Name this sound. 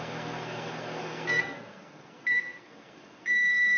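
microwave oven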